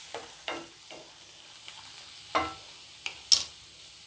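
A utensil scraping and clinking against a stainless steel pan as chopped tomatoes, onions, green chillies and peanuts are stirred, over a faint sizzle. There are about six separate knocks, the loudest two in the second half.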